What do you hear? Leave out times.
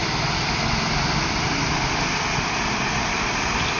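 Muddy floodwater rushing through a damaged culvert: a steady, loud noise with a deep rumble underneath.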